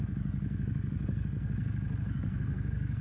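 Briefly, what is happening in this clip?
Harley-Davidson V-Rod's liquid-cooled V-twin idling steadily.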